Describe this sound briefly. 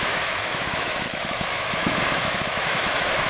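Fireworks display: a dense, continuous crackle and hiss from crackling shells.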